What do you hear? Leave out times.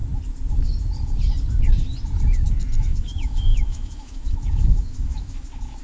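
Open grassland ambience.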